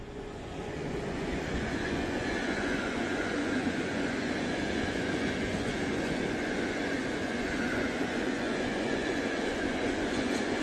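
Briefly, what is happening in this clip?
PKP Cargo ET22 electric locomotive and its freight wagons rolling past close by.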